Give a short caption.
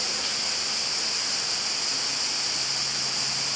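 Steady hiss of room tone.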